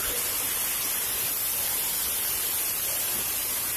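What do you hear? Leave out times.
Heavy monsoon rain falling in a steady, even hiss.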